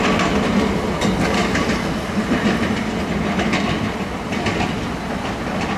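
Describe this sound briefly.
Melbourne SW6 W class tram running past close by on steel rails, with a low running rumble and scattered clicks from the wheels over the track. The sound fades steadily as the tram moves away down the line.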